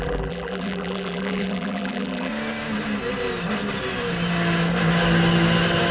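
In-cabin sound of a Porsche 911 GT3 R race car's flat-six engine at speed. Its pitch dips about two and a half to three and a half seconds in as the car slows for a corner, then it runs steady at a lower pitch.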